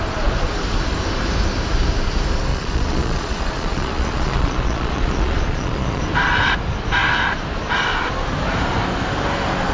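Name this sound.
wheel loader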